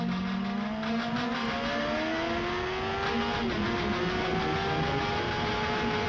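2004 Yamaha R1's inline-four engine pulling hard on track, its pitch climbing steadily, dipping slightly about three and a half seconds in, then rising more slowly, with wind rush over the bike.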